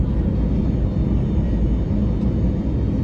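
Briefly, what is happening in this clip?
Steady cabin noise of an Airbus A321neo descending on approach, heard inside the cabin by the wing: a constant low rumble of airflow and the CFM LEAP-1A engines, with faint steady whining tones above it.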